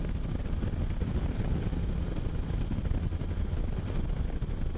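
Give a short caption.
Can-Am Spyder three-wheeled motorcycle running at road speed, its engine under steady wind rush on the microphone.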